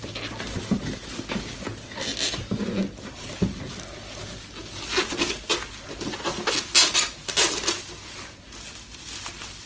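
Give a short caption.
Bubble wrap crinkling and rustling in irregular bursts as it is pulled by hand off a boxed vinyl figure.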